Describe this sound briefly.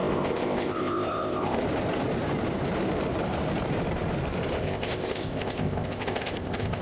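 Wooden roller coaster train rolling along its track with a steady rumble.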